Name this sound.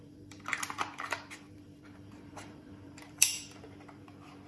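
plastic parts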